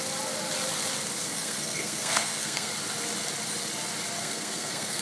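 Pan of zarda, rice cooked in sugar and ghee, sizzling steadily over the flame as it is stirred with a spoon, with one light tap of the spoon about halfway through.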